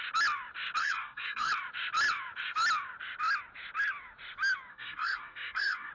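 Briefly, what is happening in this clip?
Black stork calling loudly.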